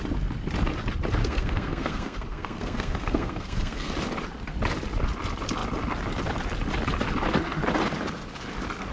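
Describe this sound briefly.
Mountain bike ridden fast down a rough dirt trail: continuous tyre and wind noise, with frequent knocks and rattles as the bike hits bumps, and wind buffeting the microphone.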